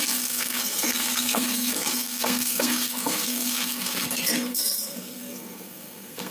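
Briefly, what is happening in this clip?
Hot oil sizzling in an iron kadai as dals, dried red chillies and garlic fry, with a few sharp clinks of things dropping into the pan.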